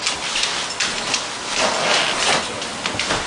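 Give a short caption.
Standard poodles' claws clicking irregularly on a hardwood floor as the dogs move around each other, over a steady low hum.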